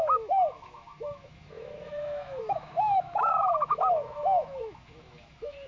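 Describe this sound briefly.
Spotted dove, zebra dove and collared dove cooing together.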